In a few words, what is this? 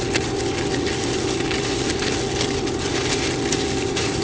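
hum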